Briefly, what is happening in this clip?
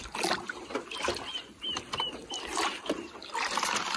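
Sounds on a small fishing boat on a river: water against the hull, with scattered knocks and clicks of gear being handled.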